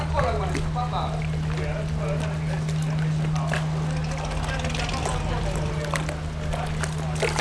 赤崁遊客碼頭, Baisha Township - Next to the pier
Tide, Quayside, Small pier
Zoom H6 + Rode NT4